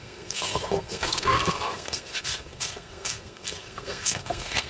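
A stack of Pokémon trading cards being handled in the hand, slid and flicked against each other. The cards make short papery swishes and clicks at an uneven pace.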